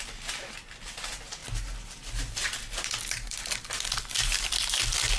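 Foil wrapper of a hockey card pack being torn open and crinkled by hand. The crackle starts faint and grows louder and denser in the second half.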